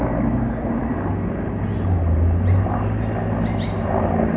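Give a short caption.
Bell 412EP twin-turbine helicopter flying past at a distance, a steady low drone of rotor and engines.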